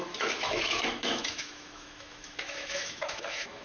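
A metal bowl clinks and scrapes against the rim of a metal pot as washed rice is tipped into boiling water. The clatter comes in two spells, one in the first second or so and another about three seconds in.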